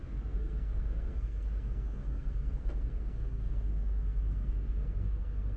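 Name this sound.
street traffic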